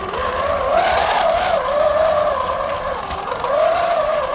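Electric motor and gear whine of an RC scale crawler driving through mud, the pitch rising and falling as the throttle changes.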